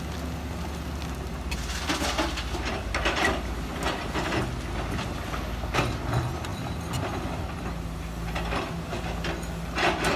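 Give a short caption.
Sumitomo SH210 hydraulic excavator's diesel engine running steadily while it digs and loads.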